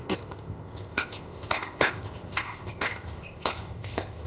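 Pickleball rally: about eight sharp pops of paddles striking the plastic ball and the ball bouncing on the court, roughly two a second.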